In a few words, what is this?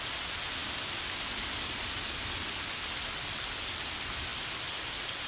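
rain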